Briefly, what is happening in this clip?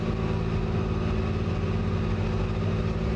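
Heavy engine running steadily at one even pitch, with no revving or breaks.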